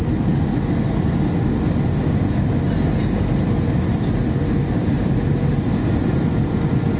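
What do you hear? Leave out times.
Steady cabin noise inside an Airbus A319-114 on descent: a low, even rumble of airflow and its CFM56 engines, with a faint high whine held over it.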